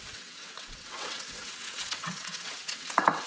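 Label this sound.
wok stir-fry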